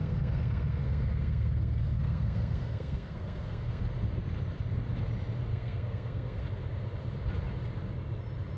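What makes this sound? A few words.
ship launch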